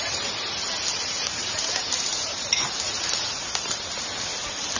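Fish grilling over a fire: a steady sizzle with scattered crackles.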